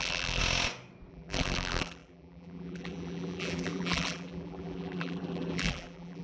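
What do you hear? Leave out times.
Ridgid cordless impact wrench hammering the axle bolt of a mower's front caster wheel tight.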